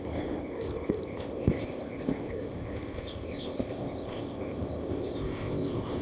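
Small birds chirping over a low outdoor rumble, with one sharp knock about one and a half seconds in and a couple of fainter ticks after it.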